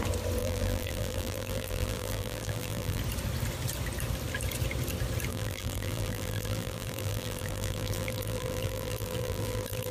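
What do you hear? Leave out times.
Wood-boring beetles chewing through freshly cut mesquite logs: faint, irregular clicking and crackling from inside the wood.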